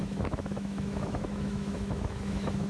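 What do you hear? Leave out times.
Motorboat engine running steadily at speed while towing a tube, a constant hum, with wind buffeting the microphone.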